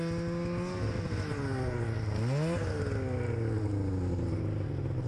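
Snowmobile engine running at high revs, then easing off with falling pitch. About two seconds in it revs up sharply once more, then slowly winds down again.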